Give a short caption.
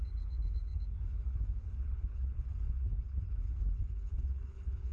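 Loud, steady low rumble of wind and road noise on a camera travelling at speed with an electric motorcycle, with a faint steady whine over it.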